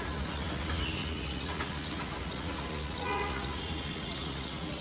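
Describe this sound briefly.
Steady low background rumble.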